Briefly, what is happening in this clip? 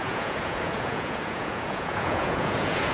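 Sea waves breaking and washing over a rocky shore, swelling and ebbing in about five surges.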